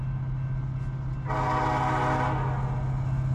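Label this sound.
freight train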